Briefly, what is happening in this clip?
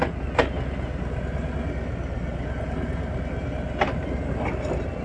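Harley-Davidson touring motorcycle's V-twin engine running steadily at an easy pace downhill, a low even rumble with road and wind noise, and a few short clicks.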